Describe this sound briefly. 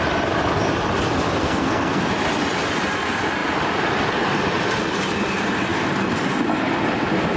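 Passenger coaches rolling close past at a steady pace behind a departing MLW MX627 diesel locomotive, with a continuous clatter of wheels over the rails and some wheel squeal.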